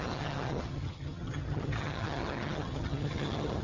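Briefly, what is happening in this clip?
Wind rushing over the GoPro's microphone while skiing downhill through snow.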